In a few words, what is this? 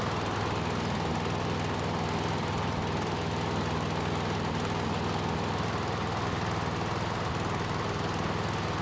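lawn mower engine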